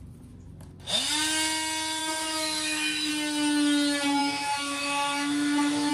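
An oscillating multi-tool is switched on about half a second in. Its motor spins up quickly to a steady high whine, which then holds as the blade cuts into honeycomb wall insulation.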